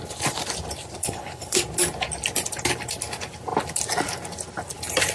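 Eating sounds at close range: scattered light clicks and taps of wooden spoons and chopsticks against a ceramic bowl and a frying pan, with soft chewing in between.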